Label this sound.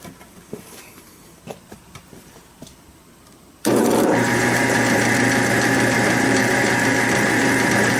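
table saw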